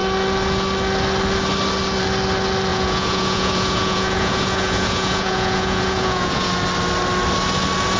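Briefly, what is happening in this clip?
Radio-controlled float plane's motor and propeller at high throttle, heard from a camera on the wing: a steady drone with a high whine over a rush of air.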